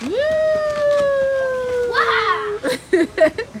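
A long, high cheer of "woooo" that swoops up and then holds, slowly sinking, for about two and a half seconds. It runs into a "wow" and laughter, and a few short sharp clicks follow near the end.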